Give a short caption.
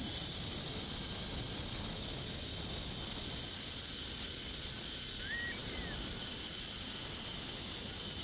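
Zipline trolley's pulleys running along the steel cable with a steady high whine, over loud wind rush on the microphone during a fast descent; a few short high chirps sound briefly.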